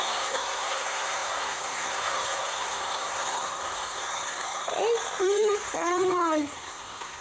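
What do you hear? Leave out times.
Tassimo Style pod coffee machine dispensing hot frothed milk into a glass.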